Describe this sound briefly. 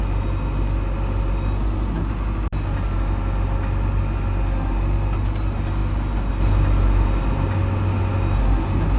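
Diesel engine of a JCB construction machine running steadily.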